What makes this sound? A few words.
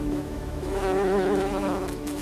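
insect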